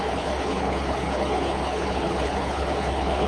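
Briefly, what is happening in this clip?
Steady machine hum and hiss, with a strong low hum and a few faint steady tones above it; no distinct events.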